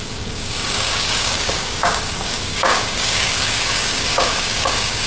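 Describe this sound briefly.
Ground beef sizzling in a preheated cast-iron skillet while a wooden spoon breaks it up and stirs it, with scattered knocks of the spoon against the pan.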